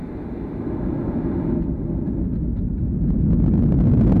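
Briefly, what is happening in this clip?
Cabin noise aboard a Boeing 737-800 with its CFM56-7B turbofan engines at low taxi thrust as it lines up on the runway.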